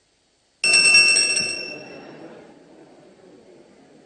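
A bell rings sharply about a second in, after a moment of silence, and dies away over about a second and a half, over the steady murmur of a large chamber full of people.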